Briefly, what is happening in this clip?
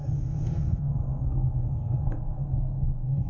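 Steady low rumble of wind buffeting the microphone and tyre noise while riding a Jetson Bolt Pro e-bike, with a few sharp clicks.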